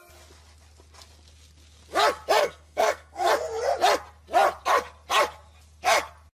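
A dog barking, about nine sharp barks in quick succession starting about two seconds in, over a faint steady low hum.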